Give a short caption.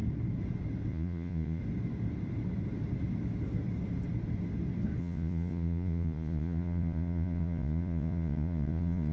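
Steady cabin noise inside a Boeing 737-800 descending through cloud: a low, even rush of airflow and jet-engine noise. A faint high whistle holds steady throughout.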